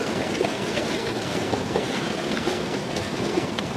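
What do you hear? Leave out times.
Strong wind on the microphone, mixed with choppy lake water splashing and slapping against the dock.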